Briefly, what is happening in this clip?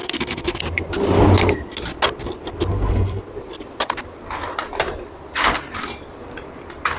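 Metal parts and hand tools clinking and clicking against a Honda CG125 engine's crankcase as it is worked on by hand.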